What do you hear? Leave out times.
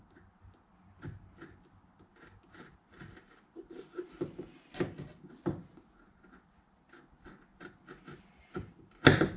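Seamstress shears cutting across a thick leather belt blank: a run of short, irregular crunching snips as the blades work through the leather.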